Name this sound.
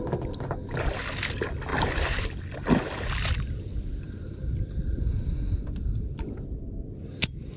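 boat on water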